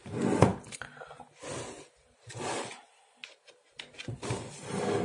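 A large plastic tub full of vitamin tablets being handled by hand: several short rustling, scraping noises against the plastic, with a few sharp clicks.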